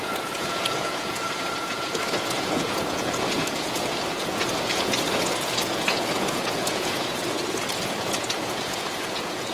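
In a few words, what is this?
rain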